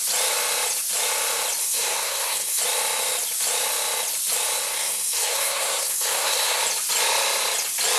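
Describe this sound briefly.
Wagner Control Pro 250M airless paint sprayer running under load while spraying.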